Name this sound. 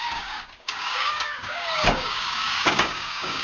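RC toy car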